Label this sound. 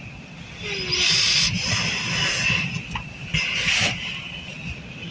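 wind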